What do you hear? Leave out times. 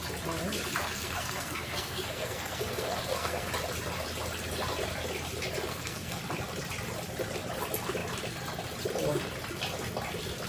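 Water trickling steadily through a clear acrylic meandering-river flow model, fed by a hose at about 1.65 litres per minute.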